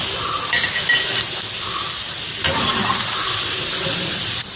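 Hot oil sizzling steadily as rice pakodas deep-fry in a pan. A few light metallic clicks come from a slotted skimmer and spatula knocking against the pan as the fritters are lifted out.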